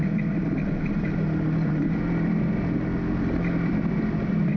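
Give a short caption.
Polaris RZR side-by-side engine running under way on a rough trail, recorded from on board.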